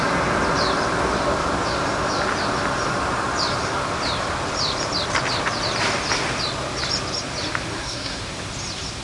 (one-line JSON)
{"title": "Epicerie du Platane, Niévroz, France - drinking a coffee on the terrace of the grocery store", "date": "2022-07-22 11:20:00", "description": "Cars mostly.\nboire un café à la terrasse de l'épicerie.\nDes voitures surtout.\nTech Note : Sony PCM-M10 internal microphones.", "latitude": "45.83", "longitude": "5.06", "altitude": "185", "timezone": "Europe/Paris"}